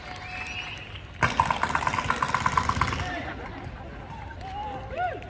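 Performers' voices carried over a stage sound system, with a sudden rapid rattling pulse of about eight beats a second that starts about a second in and lasts nearly two seconds.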